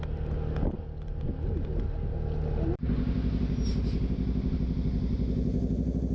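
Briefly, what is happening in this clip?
Motorbike engine running under way, mixed with wind and road noise on a handlebar-mounted action camera.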